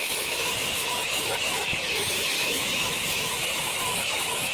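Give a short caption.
Electric angle grinder fitted with a sanding disc, its motor whining steadily as the disc sands a pallet-wood plank.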